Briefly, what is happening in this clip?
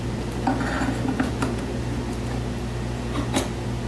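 Scattered light knocks and clicks of a wooden story stick, pencil and small tools being handled on a workbench.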